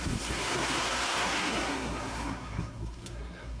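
A plastic snake tub being slid out of a rack shelf: a scraping rush lasting about three seconds, loudest in the middle, with a few short knocks.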